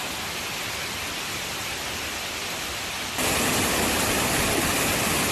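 Rushing water of a rocky jungle waterfall and stream, a steady rush that gets suddenly louder about three seconds in.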